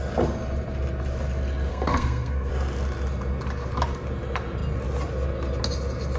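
Scattered light metallic clicks and taps as a fat-tire e-bike's front wheel is fitted back into the fork, the loudest about one and a half seconds in, over a low steady hum.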